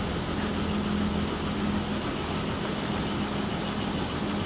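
Water taxi's engine running steadily, with the propeller wash churning the water behind the boat. Near the end a bird starts calling in quick, repeated high chirps.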